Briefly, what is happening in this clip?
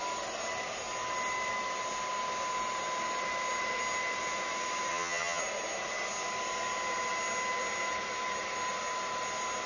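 Hair dryer running steadily with a high motor whine, blowing air across wet acrylic paint on a canvas.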